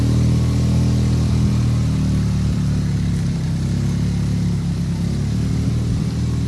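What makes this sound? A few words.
engine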